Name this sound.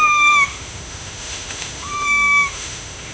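animal call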